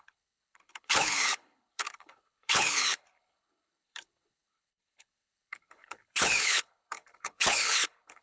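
A cordless battery-powered nailer tacking a pressure-treated 2x4 rafter in place. It fires four nails in two pairs, each shot a sharp bang followed by a short falling whine, with another shot starting right at the end.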